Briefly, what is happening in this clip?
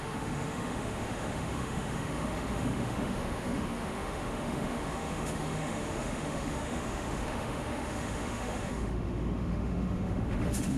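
A moving coach's engine and road noise heard from inside the cabin: a steady low rumble with a few brief high squeals and sharp clicks.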